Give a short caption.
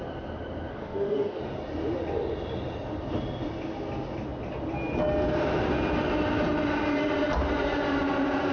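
Running sound heard inside a JR East E233-series electric motor car, MOHA E233-53: a continuous rumble of the train under way with a faint whine from the traction motors and inverter.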